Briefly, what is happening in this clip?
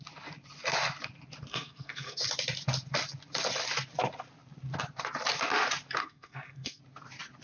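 Cardboard hockey card hobby box torn open and its card packs handled, a run of irregular tearing and crinkling with a few sharper snaps.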